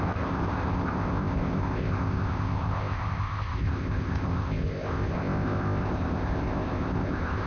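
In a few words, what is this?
traffic noise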